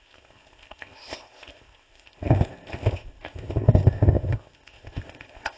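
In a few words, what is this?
water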